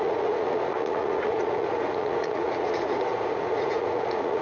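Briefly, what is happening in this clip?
Steady background noise with a faint low hum, and a few faint light clicks as a bike headlight's circuit board and plastic housing are handled in the fingers.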